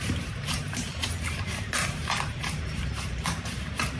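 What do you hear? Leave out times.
A utensil mixing shredded vegetable salad in a plastic tub.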